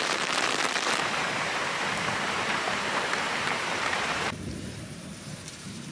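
Heavy rain pouring down, a dense, close hiss of drops that drops suddenly about a second in to softer rain, and again around four and a half seconds in to a faint, distant patter.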